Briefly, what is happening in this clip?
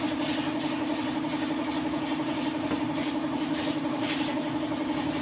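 Air compressor feeding a paint spray gun, running with a steady, unchanging drone.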